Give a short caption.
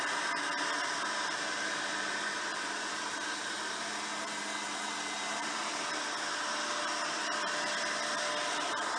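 Hoover Elite 350 upright vacuum cleaner running steadily on carpet: its 5-amp motor and seven-blade fan give a steady rushing whir with a hum, while the red-bristle dual-row brush roll sweeps the pile.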